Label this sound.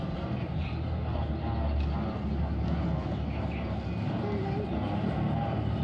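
combine harvester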